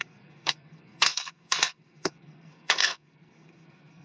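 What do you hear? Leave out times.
Sharp plastic clicks and snaps from a Distress Oxide ink pad case being opened and its lid set down on the craft mat, several in quick succession.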